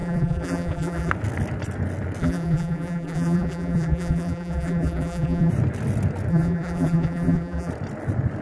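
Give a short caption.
Bicycle being ridden over concrete sidewalk and pavement: steady rolling noise from the tyres, with many small clicks and rattles from the bike.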